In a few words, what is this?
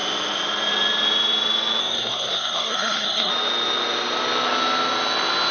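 RC helicopter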